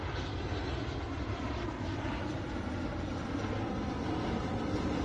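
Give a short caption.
Boeing 737-800 jet airliner on final approach passing low overhead, its turbofan engines droning and growing steadily louder, with tones that sweep in pitch as it comes over.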